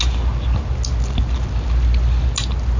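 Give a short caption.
Close-up mouth sounds of someone sucking on and chewing a ripe mango: sharp wet smacks and slurps at irregular intervals, about a dozen in all.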